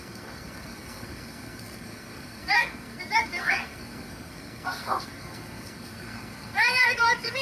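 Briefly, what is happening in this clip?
A child's voice in short, high shouts and exclamations, coming in a few separate bursts over steady outdoor background noise.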